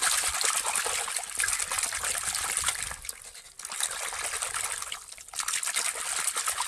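Water sloshing and splashing in a basin as a hand scrubs a small plastic toy elephant in muddy, soapy water, with two brief lulls.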